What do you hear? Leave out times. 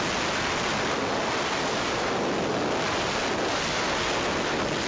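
Motorized hang glider (trike) in flight: loud, steady wind rushing over the onboard microphone, mixed with the drone of the engine.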